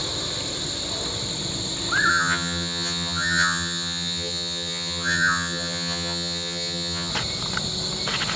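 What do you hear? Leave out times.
Outdoor evening ambience: a steady high-pitched insect drone at several pitches.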